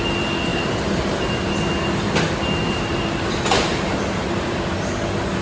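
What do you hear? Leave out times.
BTS Skytrain EMU-B3 electric train standing at the platform with a steady electrical hum.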